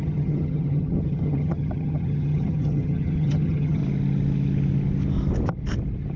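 Steady low engine drone of the motorboat towing the parasail, running at constant speed. Near the end a short rustle of a hand brushing over the camera.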